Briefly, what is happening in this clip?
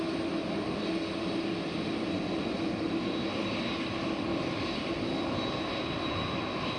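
Jet airliner engines running, a steady drone with a constant low hum and a high whine over it.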